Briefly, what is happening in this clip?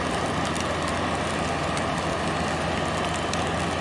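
Steady low drone of a large container ship's diesel engine as the vessel passes close by under way.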